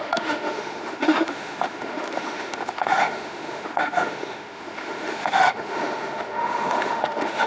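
Several sharp clicks and knocks, a second or so apart, over low background noise. A faint steady tone comes in near the end.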